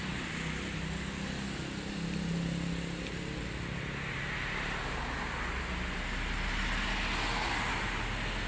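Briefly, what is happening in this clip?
Street traffic: motor scooters passing one after another, each swelling and fading.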